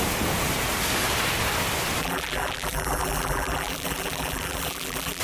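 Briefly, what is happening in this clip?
Storm at sea.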